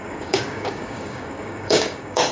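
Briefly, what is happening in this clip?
Handling noise on a workbench.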